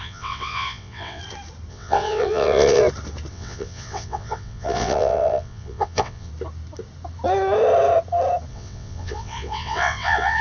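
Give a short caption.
Backyard chickens clucking and calling.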